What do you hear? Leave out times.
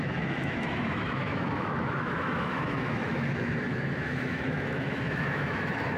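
Steady outdoor roar of a city railway station.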